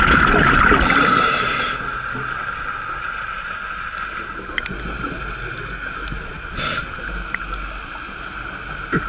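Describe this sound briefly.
Scuba diver breathing through a regulator underwater: a steady hiss, broken several times at uneven intervals by rumbling, gurgling bursts of exhaled bubbles.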